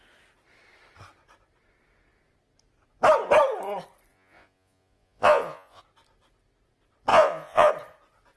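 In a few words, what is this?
dog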